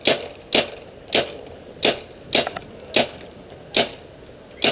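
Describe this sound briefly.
Paintball marker firing about a dozen sharp shots.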